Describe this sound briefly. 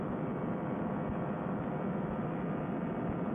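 Fresh Breeze Monster two-stroke paramotor engine and propeller running steadily at cruise power in flight, a constant, even engine noise with no change in pitch.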